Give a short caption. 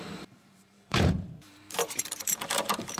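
A Subaru Impreza GC8's door: a click at the handle.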